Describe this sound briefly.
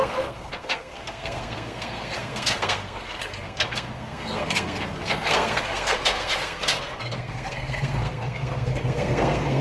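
Leaf-sprung one-ton square-body tow truck's engine running at low speed as it crawls over slickrock ledges, with scattered knocks and clatter from the truck on the rock.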